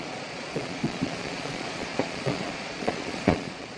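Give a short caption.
Distant fireworks and firecrackers going off across a city: irregular sharp bangs and pops, sometimes several in quick succession, over a steady hiss.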